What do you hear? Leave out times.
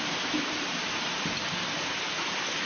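Steady rushing of a small underground waterfall.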